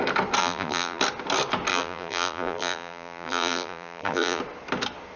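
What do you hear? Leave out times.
Hand ratchet wrench clicking as the nuts on a sailboat chainplate's bolts are tightened from below.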